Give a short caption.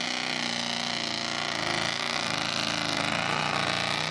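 Lifted mud truck's engine revving hard, rising and falling in pitch again and again, as its big tires spin and churn through mud and water.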